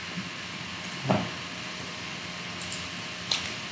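A pause in speech: faint steady room hiss with a low hum, a brief soft sound a little over a second in, and two faint clicks near the end.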